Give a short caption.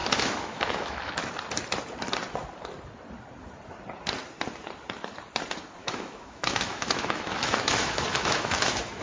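A large aerial fireworks display, with many shells bursting and crackling in quick, dense succession.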